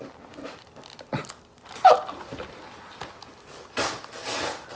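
Gift packaging and DVD cases being handled: a sharp knock about one and a half seconds in, then a short burst of rustling or tearing near the end.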